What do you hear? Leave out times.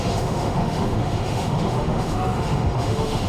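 Cabin running noise of a Siemens C651 metro train car under way: a steady rumble from the wheels and track.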